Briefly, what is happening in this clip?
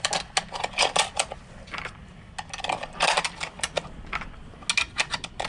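6.5 Creedmoor cartridges being loaded into an AICS-pattern rifle magazine: a string of irregular metallic clicks of brass against the magazine.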